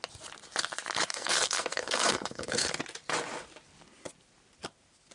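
A booster-pack wrapper being torn open and crinkled, a dense crackle lasting about three seconds, then a few scattered light ticks near the end.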